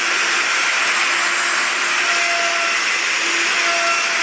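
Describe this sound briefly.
Electric plunge router running at speed, its bit cutting into a timber beam as it is pushed along a sled jig to surface the wood: a loud, steady high whine and rushing noise, with a lower hum that fades in and out as the load changes.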